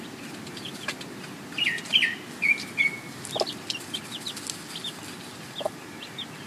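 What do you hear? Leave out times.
Chickens clucking softly.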